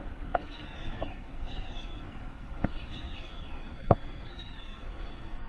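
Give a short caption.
Mountain bike being ridden on tarmac: steady rumble of tyres and wind on the microphone.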